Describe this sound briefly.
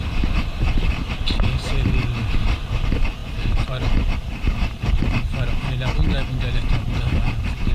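Outdoor ambience recorded while walking, with a dense, uneven low rumble and people's voices nearby.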